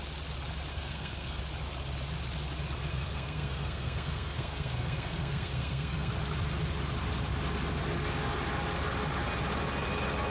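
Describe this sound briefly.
Steady rushing of running water.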